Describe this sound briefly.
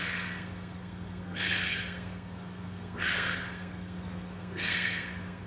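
A man breathing hard through a set of pull-ups.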